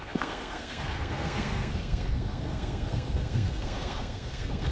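Wind buffeting the microphone of a camera moving fast downhill, over the hiss and scrape of skis or a board sliding on packed snow; the rumble grows louder as speed builds.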